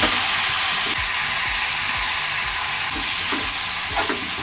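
Beef kaldereta with potatoes and carrots sizzling in a frying pan as a spatula stirs it: a steady hiss with scrapes and light knocks of the spatula against the pan.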